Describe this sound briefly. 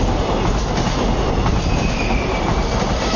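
Freight train of container wagons, hauled by an electric locomotive, passing close by: a loud, steady rumble and clatter of wheels on rails.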